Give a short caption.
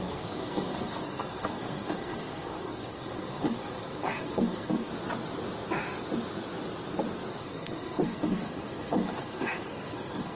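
Short metal clunks and knocks, a dozen or so at uneven intervals, as a backhoe's hydraulic cylinder is handled and lined up with its mount, over a steady high drone of insects.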